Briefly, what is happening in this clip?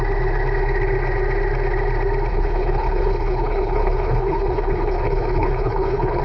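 Go-kart engine idling steadily while the kart stands still.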